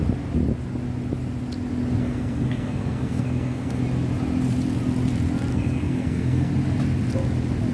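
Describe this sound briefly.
Street traffic: a steady low engine hum, with a few faint clicks and knocks.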